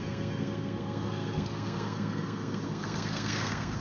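Water splashing and sloshing as a person wades through a shallow flooded field in waders, loudest toward the end, over a steady low hum.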